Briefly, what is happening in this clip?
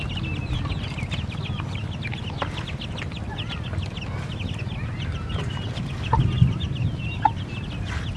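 Chickens clucking, with a dense, rapid high chirping throughout, over dogs eating from bowls.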